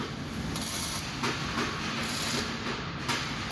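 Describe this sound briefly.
Electric arc welding: the arc hissing and crackling steadily while a bead is laid, the level swelling and dipping as the torch moves.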